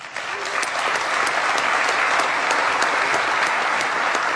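Conference audience applauding: many hands clapping, building over the first second and then holding steady.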